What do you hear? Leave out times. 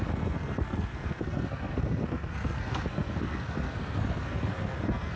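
Farm tractor engine running steadily, loud and close, with a continuous low hum.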